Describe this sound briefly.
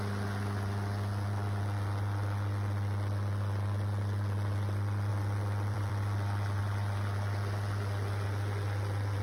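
Triple valveless pulsejet engine of about 150 pounds thrust running flat out on liquid propane: a loud, steady, deep drone held at one unchanging pitch, with no let-up.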